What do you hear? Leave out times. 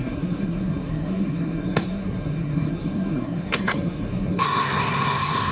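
Machined metal plates clinking now and then as they are set down and stacked on a steel table, as single sharp clicks over a steady shop hum.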